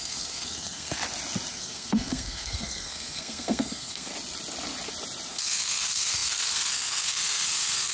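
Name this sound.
frying pan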